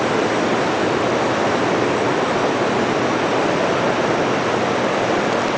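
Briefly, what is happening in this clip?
Orics R20 rotary tray-sealing packaging machine running, a steady, loud noise that holds level without breaks.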